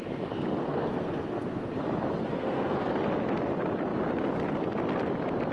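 Steady rushing roar of a Bombardier CRJ-200's two rear-mounted General Electric CF34 turbofans as the jet comes in on final approach, with gear down, mixed with wind buffeting the microphone.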